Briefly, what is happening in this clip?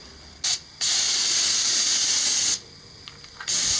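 Gravity-feed compressed-air paint spray gun hissing as it sprays paint.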